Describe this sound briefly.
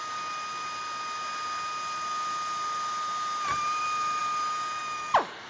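Pneumatic air drill spinning up to a steady high whine while drilling a carbon-fibre panel through a vacuum drill shroud.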